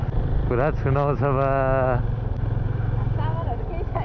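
Motorcycle engine running steadily at low revs. A voice talks over it from about a second in, for roughly a second and a half.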